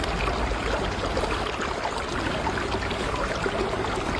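Running water: a steady, even rush and trickle, like a stream or river.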